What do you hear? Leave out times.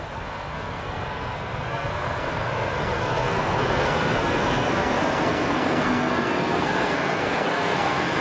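TEP70BS diesel passenger locomotive approaching and passing at speed.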